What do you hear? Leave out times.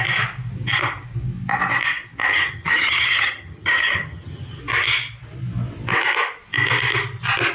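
Carving chisel driven into wood by blows of a wooden board used as a mallet.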